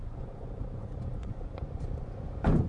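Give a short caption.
Steady low rumble with a few light knocks.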